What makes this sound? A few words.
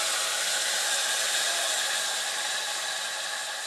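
frying pan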